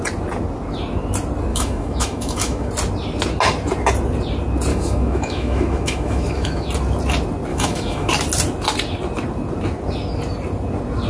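A person eating close to the microphone: chewing and crunching food, with many crisp clicks and snaps and one louder snap about three and a half seconds in. Birds chirp faintly in the background.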